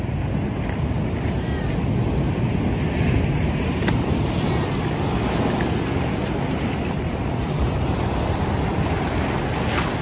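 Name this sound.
ocean surf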